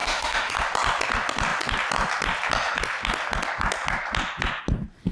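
Applause: many people clapping, with sharp, louder claps close to the microphone. It dies away about five seconds in.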